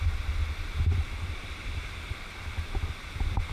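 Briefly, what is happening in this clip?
Kayak paddle blades splashing into a river, with scattered knocks and low thumps against the camera.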